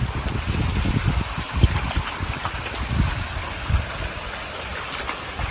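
A mastiff wading into a shallow creek, water sloshing and splashing around its legs, over a low uneven rumble on the microphone. The splashes come thicker near the end.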